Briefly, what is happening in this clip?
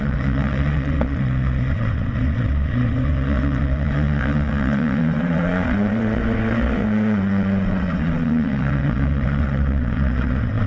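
On-board sound of a Superstox stock car's engine at racing speed.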